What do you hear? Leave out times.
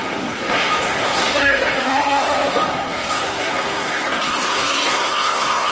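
Ice hockey game sounds in a rink: voices calling out over the play, with scattered knocks and clacks of sticks and puck.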